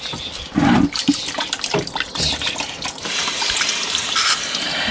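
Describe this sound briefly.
Water draining from a hose into a plastic bucket.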